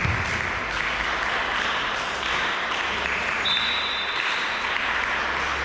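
Spectators applauding in a sports hall, a steady spell of clapping, with a short high tone about three and a half seconds in.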